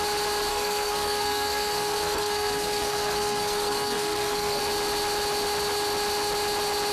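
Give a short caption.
Electric motor and rotor of an MSH Mini Protos RC helicopter, heard from its onboard camera: a steady high whine with rushing noise from the rotor.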